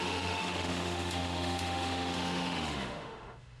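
Battery-powered Ego Z6 zero-turn mower's electric blade motors running with a steady hum and whoosh. About three seconds in they are switched off and spin down, the pitch falling as they fade.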